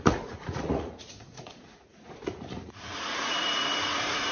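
Knocks and rustling as an air mattress is pulled from its cardboard box, then about three seconds in an electric air pump switches on and runs steadily with a high whine, inflating the mattress.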